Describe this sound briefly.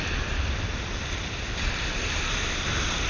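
Small surf waves breaking and washing up the sand.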